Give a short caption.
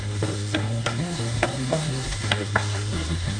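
Crab meat and minced ginger sizzling in hot oil in a nonstick frying pan, stirred with a wooden spatula that clicks and scrapes against the pan over and over.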